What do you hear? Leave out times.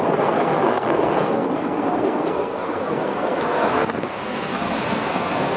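Wind rushing over the microphone as a tandem parachute descends under canopy.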